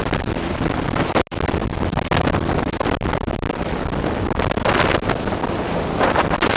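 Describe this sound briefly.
Helicopter hovering overhead: a steady low thrum of rotor and engine under heavy wind noise on the microphone, with louder gusts at times.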